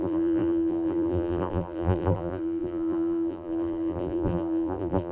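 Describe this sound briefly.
A steady hum at one pitch, with irregular knocks and scrapes over it. These are vibrations carried through the body of a spacesuit-mounted camera as the astronaut moves, since no sound travels through the vacuum outside.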